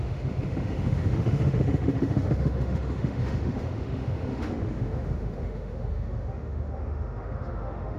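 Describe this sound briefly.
Container wagons of a freight train rolling past at close range.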